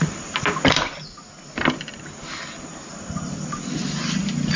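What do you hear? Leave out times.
Steady high-pitched drone of insects, with scattered small clicks and knocks as a caught tilapia is handled and unhooked.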